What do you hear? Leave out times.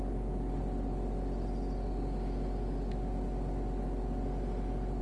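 An engine running steadily at a constant speed, with an even hum and no change in pitch.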